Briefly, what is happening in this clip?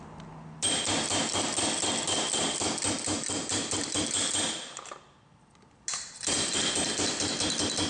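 Claw hammer tapping rapidly on an aluminium telescoping suitcase-handle tube held in a vise.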